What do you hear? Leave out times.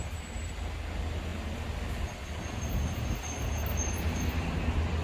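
City street traffic.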